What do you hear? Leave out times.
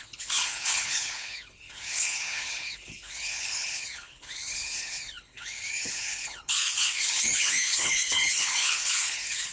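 Whiteface cockatiel chick begging, giving high raspy cries.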